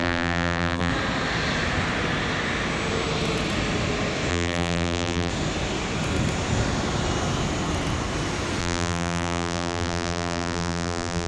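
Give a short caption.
Boeing 787-9 Dreamliner taxiing, its jet engines running at taxi power with a steady hum and a high whine.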